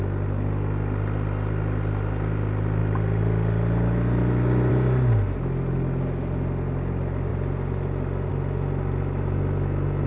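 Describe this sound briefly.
A BMW R1250RT's boxer-twin engine running under way at low road speed.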